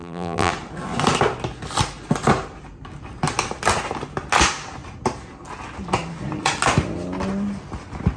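A cardboard box being pulled and torn open by hand: irregular sharp cracks and tearing as the glued flaps and perforated tab give way. A brief voice sound comes about five and a half seconds in.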